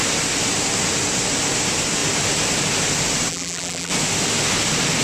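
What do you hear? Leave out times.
Steady rushing noise of a rigid-plastic washing and recycling line's machinery running.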